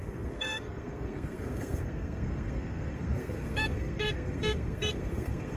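Teknetics Liberator metal detector giving short target beeps as its coil passes over a freshly dug hole and soil pile: the detector is signalling the buried find. One beep sounds about half a second in, then four quick beeps about three and a half seconds in, over a steady low background noise.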